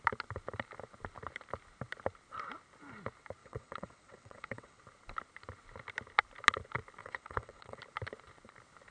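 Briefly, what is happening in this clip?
Footsteps and handling noise from walking with a handheld camera on a wet, muddy forest trail: irregular clicks, knocks and rustles over a faint steady hiss.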